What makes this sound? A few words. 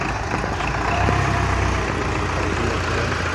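tractor engine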